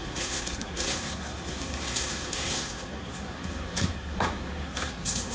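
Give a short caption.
Unboxing by hand: a cardboard box opened and a plastic bag rustling as the plastic propeller guards inside are unwrapped, with several sharp clicks and taps from the box and parts.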